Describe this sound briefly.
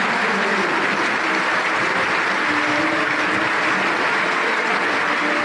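Large crowd applauding steadily, a dense even clapping that holds at one level throughout.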